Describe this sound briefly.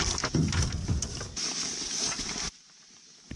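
Wind buffeting the microphone, with a few knocks and clatter.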